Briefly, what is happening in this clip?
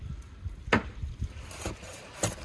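A meat cleaver chopping lamb on a wooden cutting board: irregular sharp knocks of the blade striking the board, with stretches of scraping and rubbing as the blade works through the meat.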